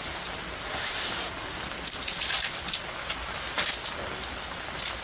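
Rain falling steadily with a hiss, with a few sharp taps of drops landing close by, the loudest a little past the middle.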